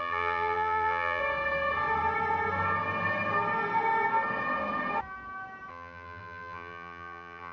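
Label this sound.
siren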